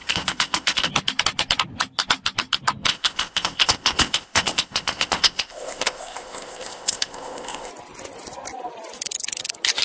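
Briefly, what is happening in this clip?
Woodworking on a board.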